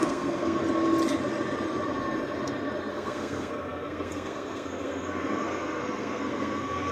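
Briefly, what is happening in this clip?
Road traffic and engine noise heard from inside a moving car's cabin: a steady drone with a few held engine tones.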